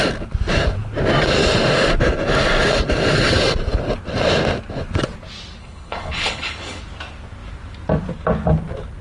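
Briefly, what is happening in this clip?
A sharp knock.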